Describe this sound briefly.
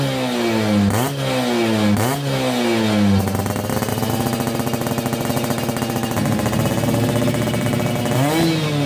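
Yamaha F1ZR's two-stroke single-cylinder engine, freshly refitted, being revved on its stand with a crisp exhaust note. It gives a run of quick throttle blips.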